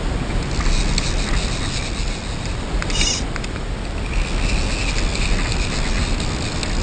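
Small waves lapping against a plastic kayak hull, over a low, steady rumble of wind on the microphone, with a brief hiss about three seconds in.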